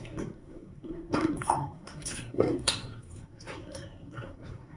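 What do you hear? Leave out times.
Close-miked chewing and biting of sauce-coated fried chicken lollipops: irregular wet mouth sounds and sharp clicks as the meat is pulled off the bone and chewed.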